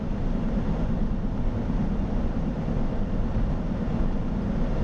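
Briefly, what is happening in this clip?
Steady engine and road noise heard from inside the cab of a vehicle cruising at highway speed, with a low drone and faint steady whines above it.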